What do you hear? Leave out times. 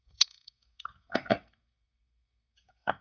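Handling noise from toys and containers.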